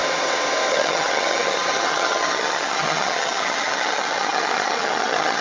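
Handheld hair dryer running steadily, an even rushing hiss of blown air with a faint steady motor hum.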